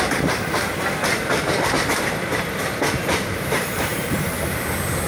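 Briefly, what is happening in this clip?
A train running at speed, heard from on board: wheels rumbling and clattering over the rails throughout.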